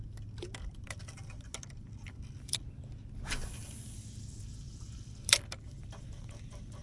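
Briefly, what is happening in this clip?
Scattered light clicks and taps of fishing gear being handled on a paddle board.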